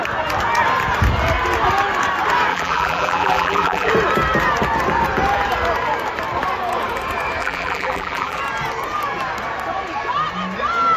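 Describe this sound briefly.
Spectators in the stands cheering and yelling for the relay runners.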